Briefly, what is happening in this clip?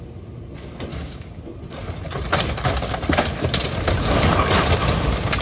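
An excavator demolishing a small brick building: its diesel engine runs under the crunching, cracking and scraping of timber, roofing and brick debris.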